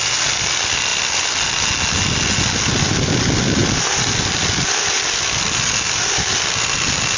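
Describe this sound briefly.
Angle grinder running at full speed, its disc grinding a welded steel joint: a steady high whine whose pitch wavers slightly as the disc is pressed against the metal.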